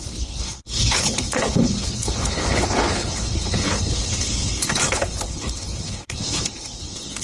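Chunks of lump charcoal clinking and clattering as they are laid by hand onto hot coals in a steel smoker firebox, a scatter of sharp knocks over a steady hiss.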